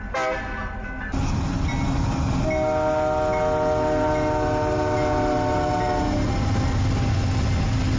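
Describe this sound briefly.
Freight diesel locomotive air horns sounding in a string of edited-together clips. Long multi-note chord blasts come first.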